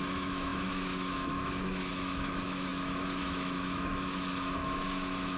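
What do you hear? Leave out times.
Rigid inflatable boat running at speed, about 28 mph: a steady engine note under the rush of spray along the hull.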